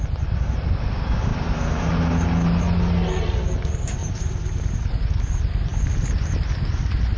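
Harley-Davidson Street 750's V-twin engine running at low speed, heard from on the bike through wind and rain noise on the microphone. A steady low tone sounds for about two seconds near the middle.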